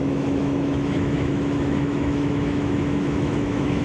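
Kawasaki ZX-9R's inline-four engine running at a steady cruising speed on the move, its note holding one pitch, with wind rush over the bike-mounted microphone.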